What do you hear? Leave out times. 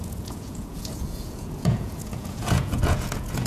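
A long kitchen knife pressed down through a round of soft blueberry scone dough, its blade knocking on the wooden board beneath.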